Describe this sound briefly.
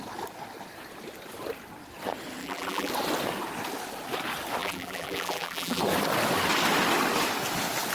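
Small Black Sea waves washing onto a sandy beach and drawing back.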